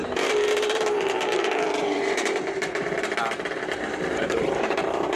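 A drag-racing motorcycle's engine runs at the start line with a rapid crackle from its open exhaust. A PA announcer's voice is heard at the very start and again near the end.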